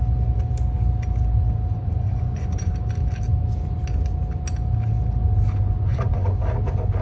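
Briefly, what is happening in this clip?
Irregular metallic clicks and clinks of hand tools and bolts as a driveshaft carrier bearing support is bolted up. Under them runs a steady low hum with a faint steady whine.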